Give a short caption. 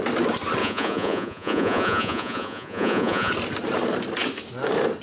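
Petrol lawnmowers being wheeled over stone paving slabs, their wheels and decks rattling and clattering in several loud bursts; no engine is running.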